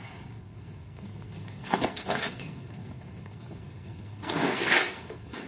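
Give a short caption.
Several separate clunks and knocks of handling in a quiet room: a short cluster, a longer clatter, a single sharp knock.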